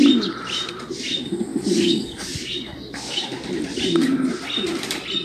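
Domestic pigeons cooing, with repeated low coos from several birds overlapping, and light pecking taps on concrete as they take bread crumbs.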